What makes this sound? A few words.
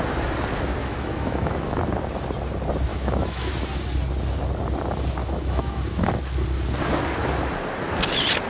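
boat wake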